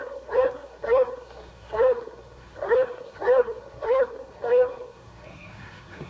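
A dog barking repeatedly: about nine short barks, roughly half a second apart, stopping about five seconds in.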